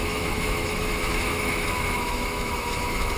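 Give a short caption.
Motor scooter's small engine running steadily at riding speed, a constant drone.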